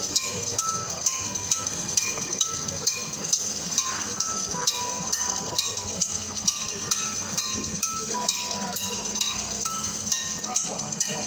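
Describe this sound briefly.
Hand percussion playing a steady beat.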